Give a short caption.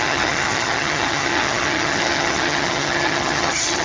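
A diesel-hauled grain train passing.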